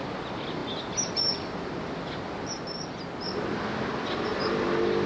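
Short, sharp, high-pitched calls of a common kingfisher, a quick cluster just over a second in and a few more around three seconds in, over steady background noise. A low steady hum comes in over the last second and a half.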